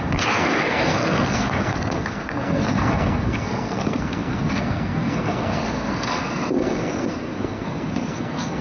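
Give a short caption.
Ice skate blades scraping across the ice of a rink.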